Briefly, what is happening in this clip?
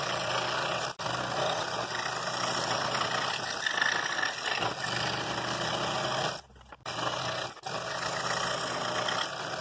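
Scroll saw running.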